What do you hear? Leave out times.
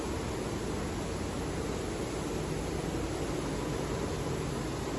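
High-speed Tetra Pak packaging machinery running on a factory floor: a loud, steady, even mechanical noise with no distinct beat.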